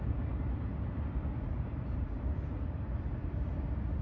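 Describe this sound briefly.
Freight train rolling past.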